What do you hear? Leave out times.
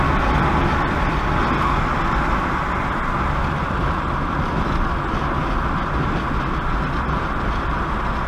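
Steady road and engine noise of a car driving at highway speed, heard from inside the cabin through the dashcam.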